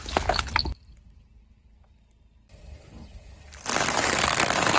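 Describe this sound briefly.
Objects being crushed under a car's tyre.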